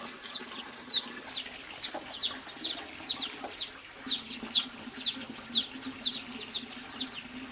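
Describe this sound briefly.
Chickens.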